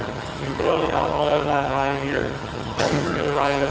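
People talking, with a single sharp bang about three seconds in.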